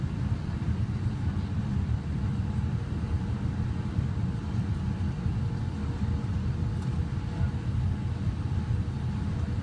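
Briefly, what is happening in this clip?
Steady low rumble of engine and airflow noise inside the passenger cabin of a Boeing 787 Dreamliner on approach.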